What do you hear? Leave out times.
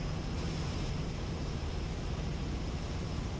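Helicopter in flight: steady, loud rotor and engine noise, a low drone with a thin high whine above it.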